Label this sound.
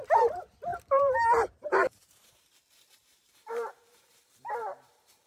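hound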